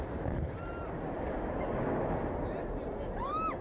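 The low boom of the dynamite demolition charge fades away in the first half-second, then a large crowd of onlookers is heard reacting loudly with many voices at once, with two short whistles, one about a second in and one near the end.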